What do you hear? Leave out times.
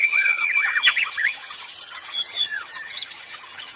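Several songbirds calling and singing over one another.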